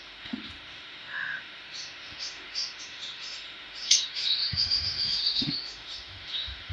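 Lovebirds chirping and chattering in an aviary, in many short high calls, with a fast rattling run of ticks near the end and a few soft low knocks.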